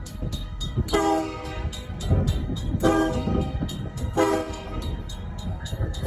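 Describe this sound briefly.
RACO mechanical crossing bell ringing in fast, even strokes over a low rumble.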